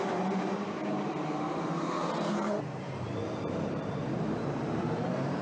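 Engines of pre-1965 GT racing cars running hard on track, rising to a peak just before three seconds in, then dropping abruptly to a lower, steadier sound.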